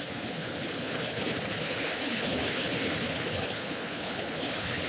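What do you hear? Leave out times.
Sea water washing against concrete breakwater blocks.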